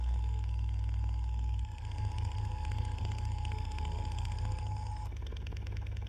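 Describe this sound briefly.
Centre-channel speaker with freshly refoamed woofers playing a loud, deep bass signal under test.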